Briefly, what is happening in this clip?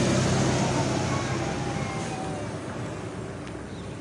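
A park ride train passing close by.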